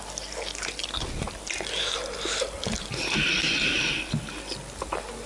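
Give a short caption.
Close-miked chewing of soft semolina fufu and efo riro stew: wet lip smacks and sharp mouth clicks, over and over.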